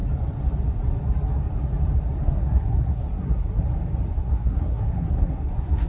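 A car driving on a paved road, heard from inside the cabin: a steady low rumble of tyre and engine noise.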